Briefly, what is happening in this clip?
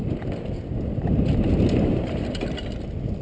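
Downhill mountain bike running fast over a rough, rutted gravel trail, heard from a helmet camera.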